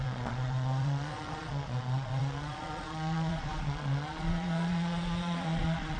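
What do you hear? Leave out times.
A small engine running steadily.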